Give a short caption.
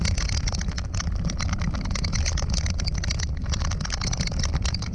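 Wind buffeting the microphone of a camera riding on a moving mountain bike, over the rolling of knobby tyres on a gravelly dirt road: a steady low rumble with a hiss on top.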